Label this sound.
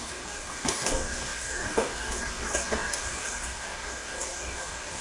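background noise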